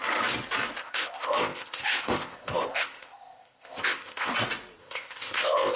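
A protection dog barking in short, repeated bursts while working a decoy, mixed with knocks against a wooden barrier.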